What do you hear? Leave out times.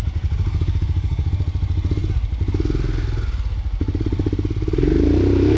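Royal Enfield Himalayan's single-cylinder engine running as the motorcycle rides a rough dirt track, with clattering from the bike over the uneven ground.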